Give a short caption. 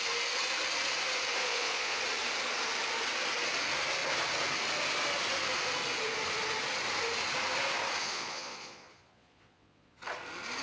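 Lego electric train running on plastic track: a wavering motor whine over the rattle of wheels and gears. The whine rises as the train speeds up and fades as it slows.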